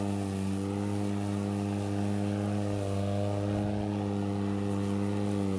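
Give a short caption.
ECHO 58-volt brushless cordless lawn mower running while it is pushed through thick grass, giving a steady hum.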